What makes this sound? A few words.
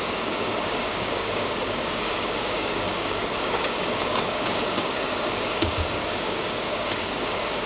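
truck engine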